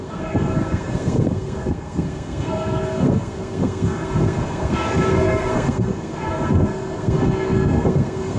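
Church bells ringing, their tones swelling and fading over and over, over a steady background of low rumbling noise.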